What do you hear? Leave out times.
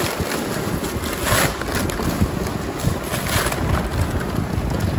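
A sled sliding fast down a slope of thin snow over grass stubble, scraping and bumping across the ground, with wind buffeting the microphone.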